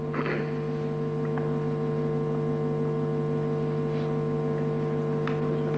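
Steady electrical mains hum, several even tones held without change, with a brief rustle about half a second in and a few faint clicks.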